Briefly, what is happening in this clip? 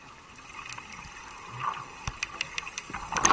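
Underwater scuba breathing.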